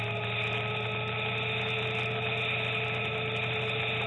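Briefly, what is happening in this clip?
Car engine and road noise from a vehicle driving at a steady speed: a continuous loud drone with a faint whine that slowly shifts in pitch.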